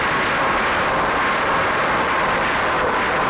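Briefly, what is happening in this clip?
Steady rush of air over a Finwing Traveler FPV plane's onboard camera in flight, with the faint, steady whine of its electric motor and propeller underneath.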